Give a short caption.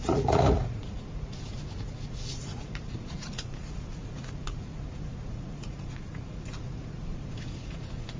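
Desk handling sounds.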